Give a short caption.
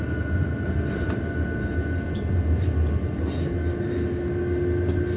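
Electric Rhaetian Railway train heard from inside the carriage, running with a steady low rumble. A motor whine slowly rises in pitch as the train picks up speed. Scattered clicks and rattles come through over it.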